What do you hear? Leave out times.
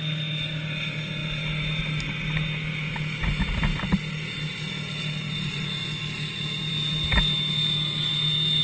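Underwater ambience heard through a submerged camera's housing: a steady low hum and a thin high whine that grows stronger later on.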